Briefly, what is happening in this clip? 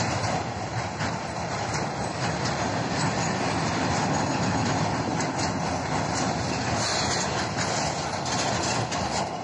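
A freight train of railway tank wagons rolling past: a steady rumble of wheels on rails with frequent short knocks.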